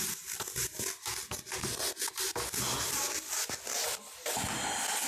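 Whiteboard eraser being rubbed back and forth across a whiteboard, wiping it clean in uneven strokes, with a brief break about four seconds in.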